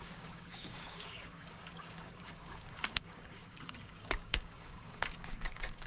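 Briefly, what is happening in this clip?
Wind on the microphone and water against a small anchored fishing boat, with a steady low hum underneath.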